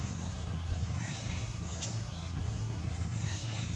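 Outdoor ambience with a steady low rumble, over which a bird gives short falling chirps twice, with a couple of sharp clicks.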